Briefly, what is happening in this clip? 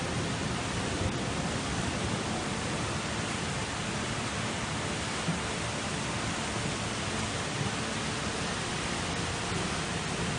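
Torrential rain pouring down in a steady, loud hiss, with floodwater rushing through the street.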